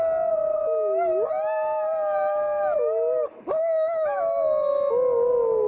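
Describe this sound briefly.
A wolf-like husky-type dog howling: two long howls with a brief break between them.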